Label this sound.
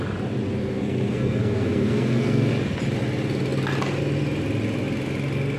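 rumble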